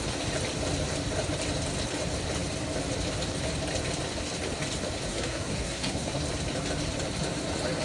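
Heavy rain falling steadily: an even, quiet hiss with a faint scattered patter of drops.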